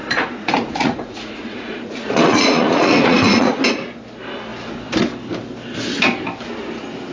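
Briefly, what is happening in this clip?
Hard objects and plumbing parts clattering and knocking at irregular intervals under a kitchen sink, with a couple of longer rattling, scraping stretches, as a P-trap plugged with food and garbage is worked on.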